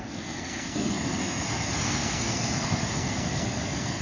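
A car driving through deep floodwater on the road, its wheels throwing up a rush of spray. The splashing swells about a second in and eases off toward the end as the car moves away.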